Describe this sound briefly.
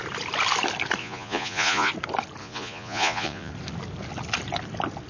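A person's body sliding and pushing through wet tidal mud and shallow water.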